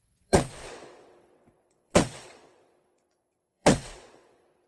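Three rifle shots from a 1963 Chinese Type 56 SKS firing 7.62×39 rounds, evenly spaced about a second and a half apart, each trailing off in a short echo.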